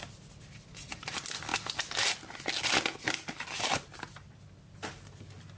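Crinkling and rustling of a trading-card pack wrapper and cards being handled: a dense run of crackles for about five seconds, then one more crackle near the end.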